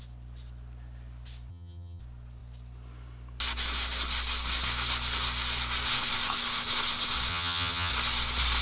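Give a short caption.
Sandpaper rubbed back and forth by hand over hardened metal glaze filler on the primed turret casting.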